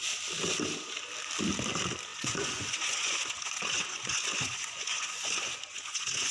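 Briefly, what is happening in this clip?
Plastic food pouches rustling and crinkling with irregular knocks of tin cans and cardboard as goods are packed by hand into a cardboard box.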